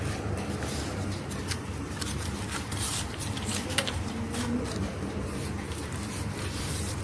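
Paper pages of a book being turned by hand, with short crisp rustles and crinkles, over a steady low rumble.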